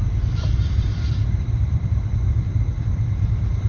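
A steady low background rumble, with no distinct clicks or knocks above it.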